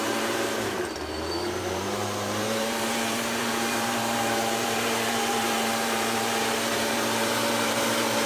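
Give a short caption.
Two-stroke engine of a backpack mist blower running steadily at high throttle while spraying mosquito treatment.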